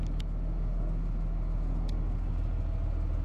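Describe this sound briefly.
School bus diesel engine idling steadily.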